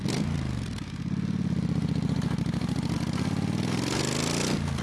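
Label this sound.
motorcycle engine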